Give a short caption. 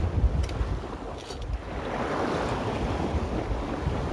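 Sea water rushing and splashing along the hull of a Contessa 26 sailboat under sail, with wind buffeting the microphone.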